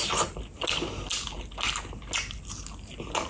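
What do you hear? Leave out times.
Close-miked chewing and biting of chicken feet eaten by hand.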